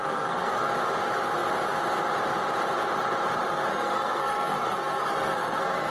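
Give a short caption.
Speedline Vectra Elite wave soldering machine running: a steady mechanical whir with a few steady high tones, as its conveyor carries a circuit board over the solder wave.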